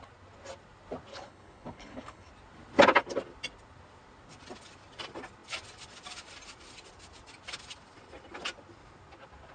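Scattered metal clicks and knocks of hands handling parts on a small mill/lathe's slotted cross-slide table and handwheel, with no motor running; one louder knock about two and a half seconds in.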